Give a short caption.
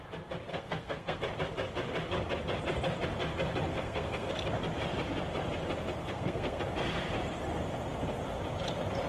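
Puffing Billy's NA-class 2-6-2 narrow-gauge tank locomotive 7A working steam, its exhaust beating rapidly and evenly.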